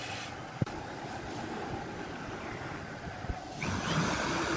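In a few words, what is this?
electric drill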